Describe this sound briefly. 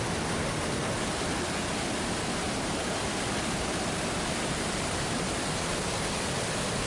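Flood-swollen river rushing through rapids and cascades in a rock gorge: a loud, steady roar of whitewater that does not change.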